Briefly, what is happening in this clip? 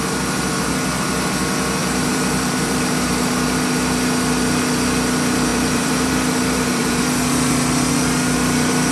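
The engine of a TimberKing B-20 sawmill running steadily, with an even low pulsing.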